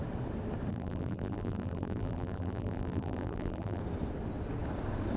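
Steady rumble and hiss of an underground metro station's ambience, with no distinct events.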